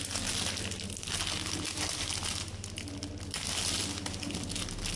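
Thin plastic packaging crinkling and crackling irregularly as it is handled and pulled open by hand.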